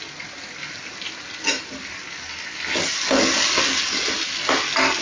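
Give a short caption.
Cut brinjal (eggplant) pieces dropped into hot oil in a steel pot, with scattered knocks and a faint sizzle.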